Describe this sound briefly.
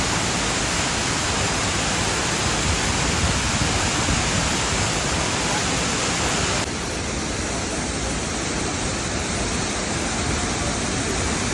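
Large waterfall pounding into its pool: a loud, steady rush of falling water.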